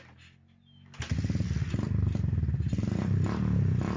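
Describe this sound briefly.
Bajaj motorcycle's single-cylinder engine, just fitted with a 24 mm carburettor, idling low.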